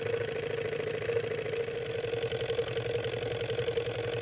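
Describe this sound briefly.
Bing 9635/1 toy hot air engine of about 1899 running steadily, a continuous mechanical whirring with a steady hum.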